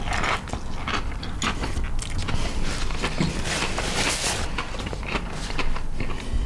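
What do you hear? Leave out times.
A person chewing a mouthful of burger coated in sauce and finely crushed potato chips, with irregular crisp crunches from the chips.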